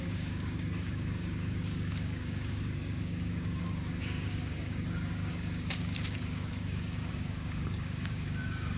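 A steady low engine hum, with a few sharp clicks about five and a half seconds in.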